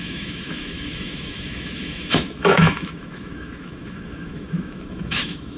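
Air inflator chuck on a tractor tire's valve stem giving short, sharp bursts of air, three in quick succession about two seconds in and another about two seconds later, over a faint steady hiss. The tire is being aired up from 20 toward 30 PSI.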